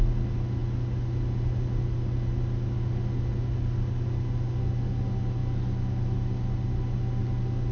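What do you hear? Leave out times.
CPU cooler fan whirring away with the overclocked Intel Core i7 950 at full load during a render benchmark: a faint, steady hum.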